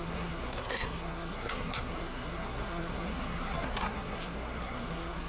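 Steady low machine hum from equipment running in the workshop, with a few light clicks of plastic air box parts being handled on a small engine.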